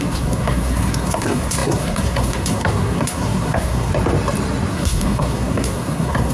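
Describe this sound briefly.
Whole dry spices (dried red chillies, bay leaves, cinnamon, cardamom, cloves) sizzling in hot oil in a metal pot while a spatula stirs them, tempering the spices for a tadka. The spatula knocks and scrapes against the pot in frequent sharp clicks over a steady hiss.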